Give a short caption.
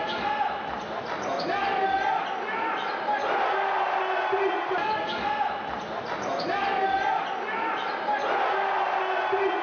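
Live basketball play on a hardwood court: the ball bouncing, with players' and spectators' voices calling out, echoing in a large sports hall.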